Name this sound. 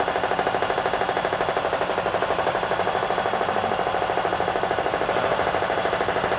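helicopter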